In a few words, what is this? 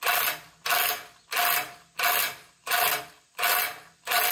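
impact wrench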